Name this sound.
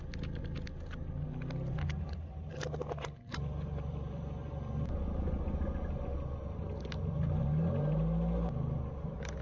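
car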